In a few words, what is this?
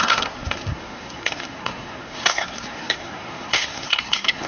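chopping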